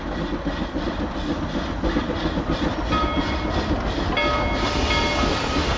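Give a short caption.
Denver & Rio Grande No. 425, an 1895 Baldwin narrow-gauge consolidation (2-8-0) steam locomotive, working a train with a fast, even beat.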